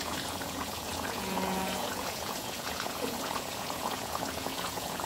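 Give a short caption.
Potato-poha fingers deep-frying in a kadhai of only moderately hot oil.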